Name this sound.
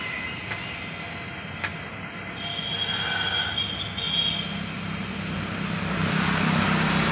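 vehicle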